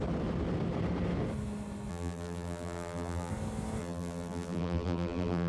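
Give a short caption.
Motorcycle engine heard from the bike while riding.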